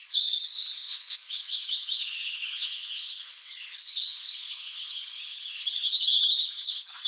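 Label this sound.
bird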